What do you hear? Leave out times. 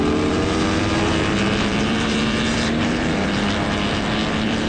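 Racing motorcycle engine heard from an onboard camera, accelerating with a climbing pitch that breaks at each upshift, holding steady at speed.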